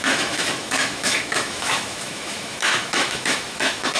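Tarot cards being handled: about nine light, sharp clicks and snaps of stiff cardstock, the loudest near three seconds in.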